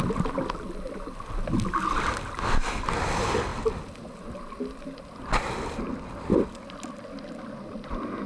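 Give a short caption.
Muffled underwater sound through a GoPro's waterproof housing: water gurgling around the camera over a steady drone.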